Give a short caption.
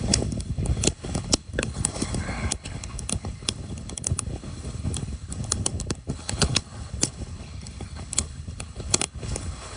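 Small fire of split kindling and feather sticks crackling.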